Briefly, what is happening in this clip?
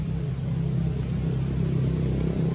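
Outdoor background noise.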